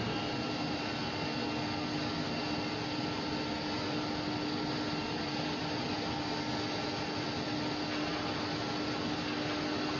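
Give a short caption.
CNC router spindle running steadily with its bit cutting into a wooden board, a constant machine whine over the noise of the cut.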